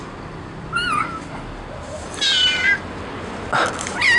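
A kitten meowing three times in short, high calls, the middle one the longest. A sharp knock comes just before the last meow.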